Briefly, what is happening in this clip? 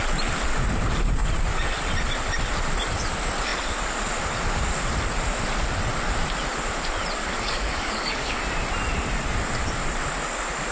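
Outdoor natural ambience: scattered short bird calls over a steady high hiss.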